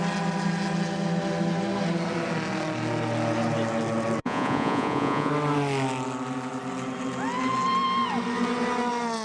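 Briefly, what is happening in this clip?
Mazda Miata race car engine heard from inside the cockpit, pitch climbing and dropping again and again as it revs up and shifts through the gears.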